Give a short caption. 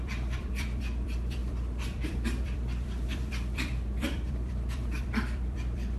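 Morkie puppy panting.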